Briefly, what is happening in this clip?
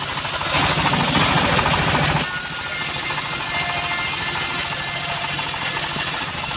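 Homemade band saw's engine running steadily.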